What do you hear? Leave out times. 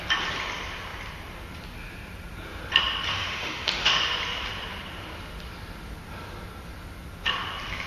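Loaded barbell with weight plates clanking and ringing as it is lifted overhead and lowered in repeated reps.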